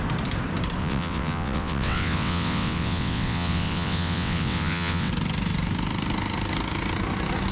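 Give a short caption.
Steady street ambience of road traffic with indistinct voices in the background, dominated by a continuous low rumble.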